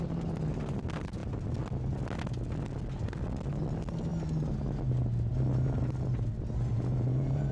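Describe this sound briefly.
Mk2 Ford Escort rally car's engine heard from inside the cabin at speed on a loose dirt track, its note climbing and dropping as it revs and changes gear.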